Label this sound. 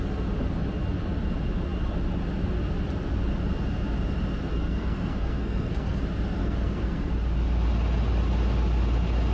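vehicle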